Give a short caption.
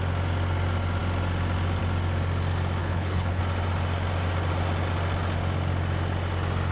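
Ford 4610 tractor's diesel engine running hard in deep mud.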